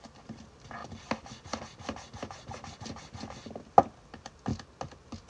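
Pen writing on paper: a run of short scratching strokes, with one sharp tap about three and a half seconds in and a few lighter taps after.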